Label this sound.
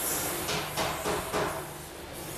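knocks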